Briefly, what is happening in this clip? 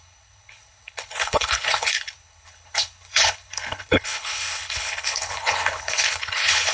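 Cardboard mailer and paper wrapping being torn and unwrapped by hand: a few sharp rips.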